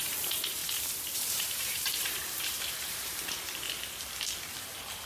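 Raindrops ticking and pattering on surfaces: many small scattered drips over a faint steady hiss.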